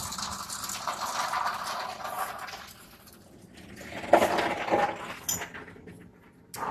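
Automatic car wash heard from inside the car: a steady wash of water and machinery over the body, with a louder clatter about four seconds in.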